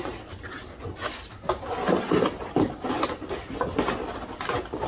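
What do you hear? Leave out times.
A cardboard box taped shut with packing tape being worked open by hand: irregular rubbing, scraping and rustling of cardboard and tape.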